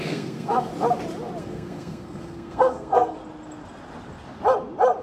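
A small dog barking in pairs of short yaps, a pair about every two seconds, over a faint steady low hum.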